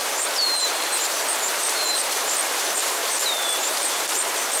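Steady rain falling, with a bird repeating a short falling whistle three times, about a second and a half apart. A fast, regular high chirping, about three a second, runs over it.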